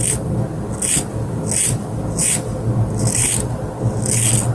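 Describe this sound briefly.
Hair-cutting scissors snipping through a lock of long hair held between the fingers.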